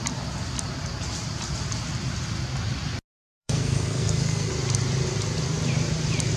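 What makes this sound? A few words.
hum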